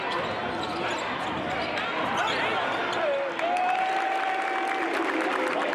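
A basketball being dribbled on a hardwood court, under the steady noise of an arena crowd, with voices calling out; one drawn-out call comes about three and a half seconds in.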